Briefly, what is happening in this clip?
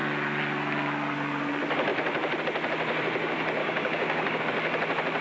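Bell 47 light helicopter taking off and flying away: a steady piston-engine drone.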